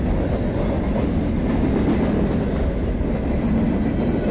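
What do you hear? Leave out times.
Freight train of covered hopper cars passing close by: a steady loud rumble and clatter of steel wheels rolling over the rails.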